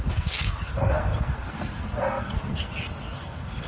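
A dog barking faintly, twice, over a low rumble, with a sharp click shortly after the start.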